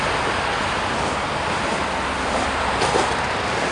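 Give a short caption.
Road traffic.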